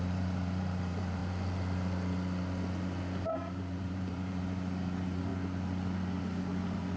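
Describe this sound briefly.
A 1938 Planet narrow-gauge diesel locomotive's engine revs up and pulls away.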